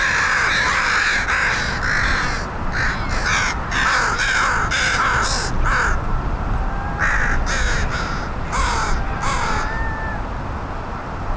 When I arrived at the Crows's Tavern ...
BC, Canada, 17 December 2013, 09:45